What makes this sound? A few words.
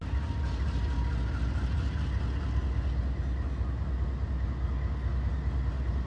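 diesel locomotive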